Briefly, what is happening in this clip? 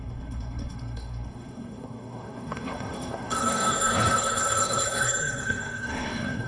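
A telephone ringing.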